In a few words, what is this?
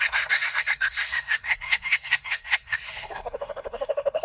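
lyrebird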